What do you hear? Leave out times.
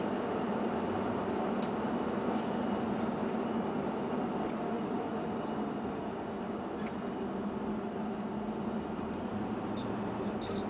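Steady road and engine noise heard inside a car's cabin while driving on a freeway.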